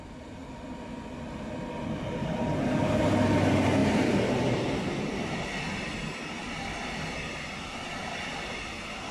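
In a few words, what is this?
freight train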